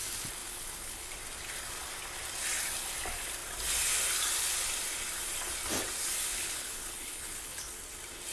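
Onion-tomato masala sizzling in a hot frying pan as water is poured in from a plastic bottle and stirred in with a wooden spatula. The hiss grows louder about two seconds in.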